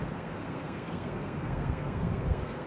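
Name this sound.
wind noise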